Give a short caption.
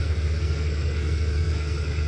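Steady low drone of a standing passenger train's diesel engine running at idle.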